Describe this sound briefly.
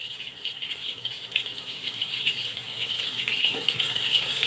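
Meat kofta balls frying in hot oil in a pan: a steady sizzle with fine crackling.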